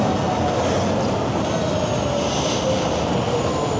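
Steady rumble of street traffic, city buses running alongside among it, with a faint wavering engine tone and a brief click near the end.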